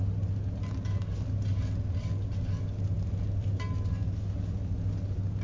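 Egg-coated paratha sizzling on a flat griddle, with a metal spatula scraping and clinking against the hot plate, twice ringing briefly. A steady low hum runs underneath.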